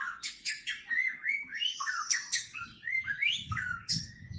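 Male white-rumped shama of the Medan type singing a quick, unbroken run of short, varied chirps and sweeping whistled notes, thinning out near the end. Just out of its moult, it is singing again but not yet in full open-beaked voice.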